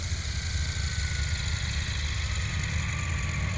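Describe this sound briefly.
Align T-Rex 500 electric RC helicopter's rotors and brushless motor whining steadily with a low rushing noise beneath.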